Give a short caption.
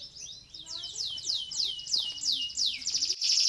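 Domestic canaries singing: quick runs of repeated chirps and sweeping whistled notes.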